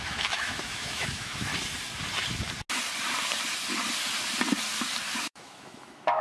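A steady hiss, broken by an abrupt cut about halfway through and dropping to a much quieter hiss near the end, where a short pitched sound is heard.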